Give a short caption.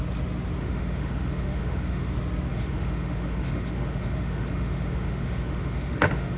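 Steady low hum of room noise, with faint light clicks as small fuel pump rebuild parts (rubber diaphragms and paper gaskets) are handled and laid out on a shop towel.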